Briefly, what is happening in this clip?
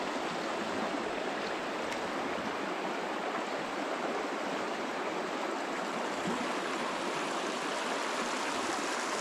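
Shallow, rocky mountain creek running over riffles and stones: a steady, even rush of water.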